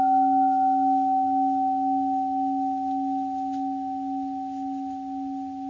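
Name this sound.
singing bowl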